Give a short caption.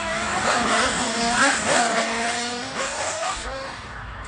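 Radio-controlled off-road car's motor whining.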